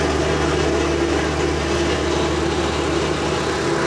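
An engine running steadily with a low, even hum that does not change in speed.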